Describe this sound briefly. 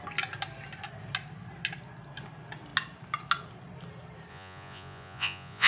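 Liquid poured from a plastic cup into a bowl of flour for pancake batter.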